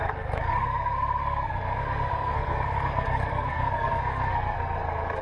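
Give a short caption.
Kawasaki ZZR1100's inline-four engine idling and running at walking pace, picked up through a handlebar-mounted camera: a steady high tone over a pulsing low rumble.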